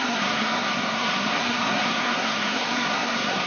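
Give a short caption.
CK6031B heavy-duty facing lathe running, its spindle turning a large steel drum: a steady machine hum with several constant whining tones from the drive.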